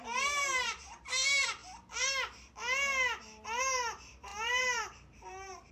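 Young infant crying hard: a run of about seven loud wails, each around half a second long and rising then falling in pitch, with short breaths between them, the last cry weaker near the end.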